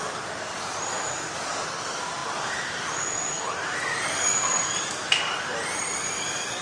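Electric RC off-road racing cars running a heat, their motors whining up and down in pitch as they accelerate and brake around the track, with one sharp knock about five seconds in.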